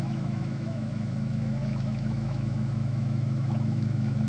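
Engine running at a steady speed, an even low hum.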